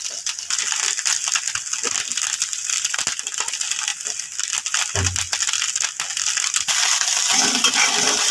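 Cooked rice and vegetables frying in oil in a metal pan, with a steady sizzle, while a metal spatula scrapes and clicks against the pan as the rice is stirred.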